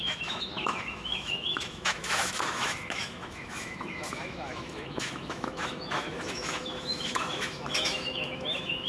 Zürich, Mythenquai, Schweiz - Tennisplatz, Sand
Spiel, Linienflugzeug, Strassenbahn, Zug.